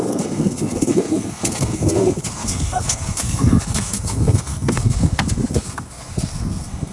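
A horse's hooves and a person's footsteps crunching irregularly on a sand-and-gravel arena as they walk close past.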